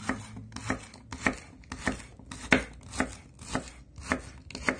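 Chef's knife slicing a celery stalk on a wooden cutting board: nine evenly spaced cuts, about one every half second, each a sharp knock of the blade through the stalk onto the board.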